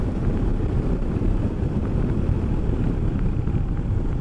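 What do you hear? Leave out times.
Royal Enfield Hunter 350's single-cylinder engine revving up as the motorcycle pulls away.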